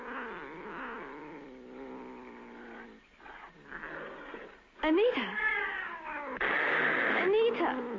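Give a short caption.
A woman's wailing, cat-like yowls and screams.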